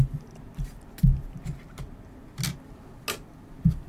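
Rigid plastic card holders being handled and set down on a table: a few soft knocks, the loudest about a second in, and light plastic clicks.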